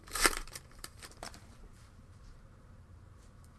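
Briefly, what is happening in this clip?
Clear plastic card-pack wrapper crinkling and tearing in the hands as it is opened.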